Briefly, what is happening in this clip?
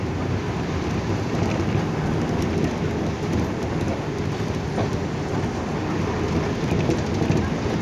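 Steady rumble and rattle of a moving vehicle heard from inside, with rain on the windows.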